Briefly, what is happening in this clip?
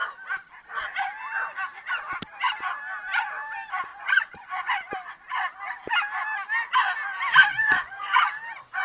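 A team of harnessed sled-dog huskies yelping and howling together in a constant, high-pitched excited chorus.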